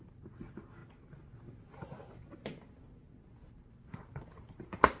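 Smooth leather shoulder strap of a Mark Cross Madeline 30 handbag being fed through its metal buckle: faint scratching and rubbing of leather, with a few light clicks and a sharper click near the end.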